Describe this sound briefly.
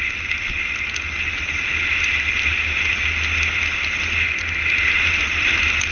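Motorcycle riding on a rain-soaked road.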